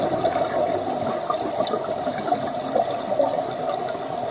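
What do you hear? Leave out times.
Scuba diver's regulator breathing heard underwater.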